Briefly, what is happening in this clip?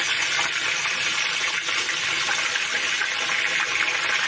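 Fish pieces deep-frying in hot oil in a karahi: a loud, steady sizzle.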